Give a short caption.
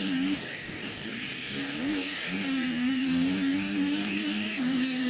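Husqvarna enduro motorcycle engine heard close up from on board, revving up and dropping back over and over as the rider opens and closes the throttle and shifts gears.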